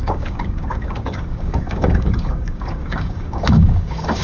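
Small waves lapping against a fishing boat's hull, with wind, a steady low rumble and many small splashes and ticks. A single loud thump comes a little before the end.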